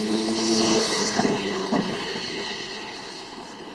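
A motor vehicle's engine hum swelling as it passes, loudest about a second in, then slowly fading. Two sharp knocks come near the middle.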